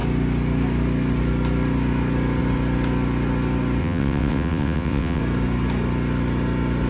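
A motor or small engine running steadily with an even hum.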